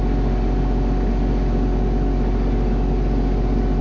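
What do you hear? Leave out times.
An engine running steadily at a constant speed, with an even hum and no change in pitch.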